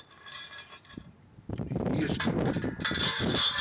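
Metal clinking, then louder scraping and rattling, as a loose steel grate of expanded mesh on rods is handled in the feed opening of a welded sheet-steel rocket stove. There is a light ringing in the first second, and the denser rattling noise sets in after about two seconds.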